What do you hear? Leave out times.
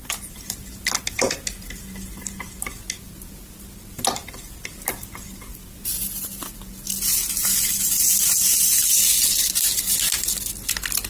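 Paper sachets of instant coffee and creamer being handled, crinkled and torn open, with scattered sharp clicks and taps as a wooden stirrer works in a ceramic mug.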